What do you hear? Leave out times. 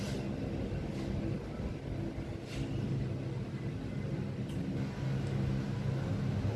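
Steady low hum of a motor vehicle engine, with a few light, sharp clinks of cutlery against a plate.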